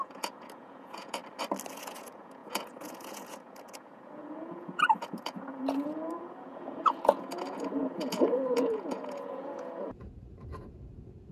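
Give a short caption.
Small plastic parts of a miniature toy shopping basket being handled and clicked together, with crinkling of clear plastic wrappers. Scattered sharp clicks throughout.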